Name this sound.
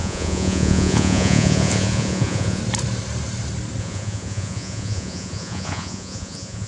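vehicle engine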